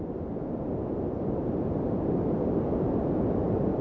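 A steady, low rumbling noise with no distinct events, swelling gradually louder.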